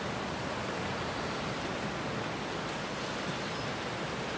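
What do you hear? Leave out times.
Heavy rain falling steadily, an even, dense hiss with no breaks.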